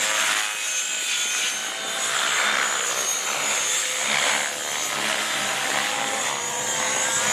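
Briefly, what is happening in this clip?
GAUI X3 electric radio-controlled helicopter flying aerobatics: a high motor and gear whine with the whoosh of the rotor blades, rising and falling in pitch and loudness as it flips and passes.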